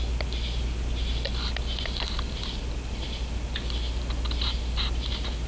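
A large moth batting against window glass: a dozen or so light ticks at uneven intervals, bunched together about one and a half seconds in and again later, over a steady low hum.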